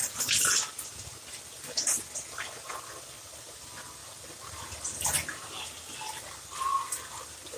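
Water from a kitchen faucet splashing and dripping onto a wet hair bundle in a stainless steel sink as it is rinsed out, fairly faint, with a few sharper splashes.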